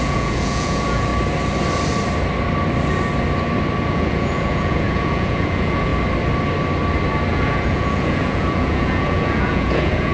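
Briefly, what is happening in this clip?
WMATA 3000-series metro train standing at an underground platform, its onboard equipment giving a steady whine over the low rumble of the station.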